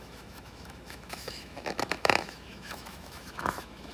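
A page of a picture book being turned by hand: a paper rustle and flap about two seconds in, followed by a softer brush of the page a little later.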